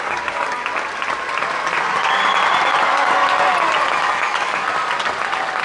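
A large theatre audience applauding steadily, the dense clapping of many hands.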